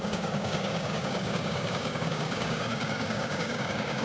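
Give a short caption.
Steam-hauled vintage passenger train passing close by, its coaches' wheels running over the rails.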